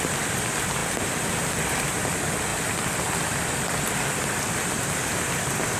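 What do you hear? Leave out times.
Steady outdoor hiss with a constant high-pitched band and scattered light ticks throughout, much like falling rain.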